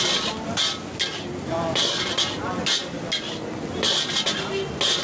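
Metal ladle scraping and clanking against a large wok as fried rice is stir-fried, in irregular strokes about twice a second, with a faint sizzle underneath.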